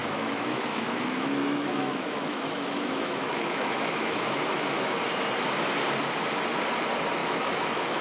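Steady road traffic noise from engines and tyres, with one vehicle's engine rising and falling in pitch about one and a half seconds in.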